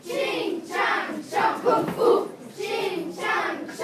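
A group of children chanting and calling out together in a steady rhythm of short syllables.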